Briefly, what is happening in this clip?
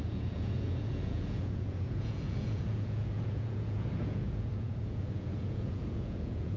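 Harbour ferry's engines running with a steady low drone over the rush of water churned up in its wake.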